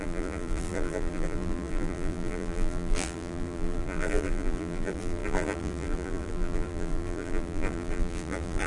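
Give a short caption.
Fine steel fountain pen nib of a Jinhao 100 Centennial scratching across notebook paper in quick cursive, a run of short irregular scrapes. The ink flows without skipping.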